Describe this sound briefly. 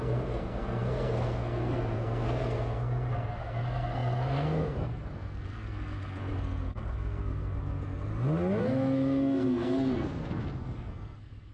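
Polaris Assault snowmobile's two-stroke engine starts up and runs steadily, picks up a little as the sled pulls away.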